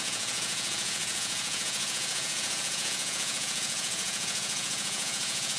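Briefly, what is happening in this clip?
Circa-1896 model single-cylinder steam engine running on live steam: a fast, even exhaust beat with steam hissing from its leaking dummy piston rod gland.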